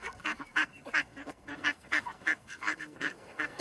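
A flock of mallard ducks quacking, short calls following one another about three a second.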